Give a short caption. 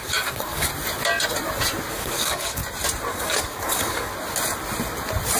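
Digging in dry, stony soil with a hand tool.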